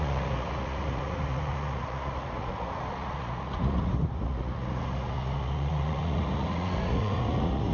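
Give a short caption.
Motorcycle engine running under way.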